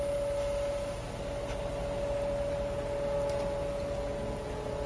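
Loader engine running steadily with a constant whine, over a hiss of polyhalite fertiliser granules pouring from the bucket into a fertiliser spreader's hopper.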